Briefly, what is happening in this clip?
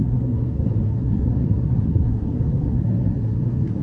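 Steady low cabin noise of an Airbus A320 in its climb after takeoff: engine noise and airflow as heard inside the cabin by the wing, even throughout with no changes.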